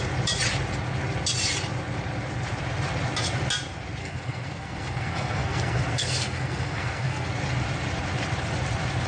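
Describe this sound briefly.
Shrimp, cucumber and tomato stir-fry sizzling in a pan over a steady low hum.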